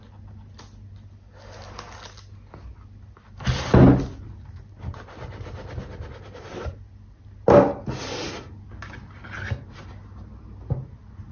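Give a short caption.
Cardboard watch packaging being handled on a wooden table: cardboard rubbing and sliding as boxes come out of their sleeves, with scattered thuds as they are set down.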